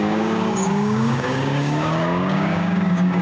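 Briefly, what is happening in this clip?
Nissan 200SX's swapped-in VR38DETT twin-turbo V6 revved hard while drifting, its pitch swinging up and down over the noise of skidding tyres.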